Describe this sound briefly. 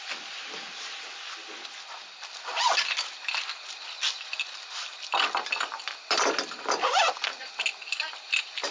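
Split firewood and a folding steel fire stand being handled: irregular clatters, knocks and clinks of wood against wood and against metal.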